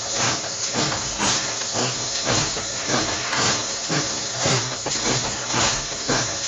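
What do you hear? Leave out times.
White Pass & Yukon No. 70 steam locomotive working hard, its exhaust beating in an even, regular rhythm over a steady steam hiss. It is labouring up a 5% grade on wet rail without sand, close to stalling.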